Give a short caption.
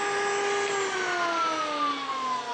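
Table-mounted router with a 3/8-inch roundover bit spinning up to a steady high whine.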